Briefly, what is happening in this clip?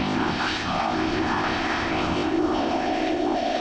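Several autograss special race cars running together in a pack on a dirt oval, their engines revving up and down and overlapping.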